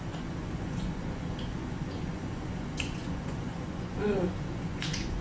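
Chewing close to the microphone: a few wet mouth clicks and smacks, and a short hummed "mm" falling in pitch a little past four seconds in, over a steady low hum.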